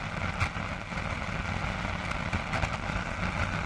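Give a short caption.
Steady outdoor night ambience: an even rushing noise with scattered faint crackles.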